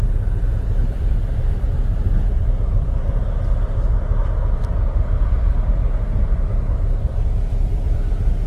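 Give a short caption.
Wind buffeting the microphone on a moving ferry's open deck.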